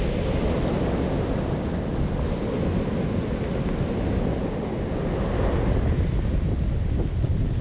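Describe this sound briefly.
Sea surf breaking and washing up over a pebble beach, with wind buffeting the microphone.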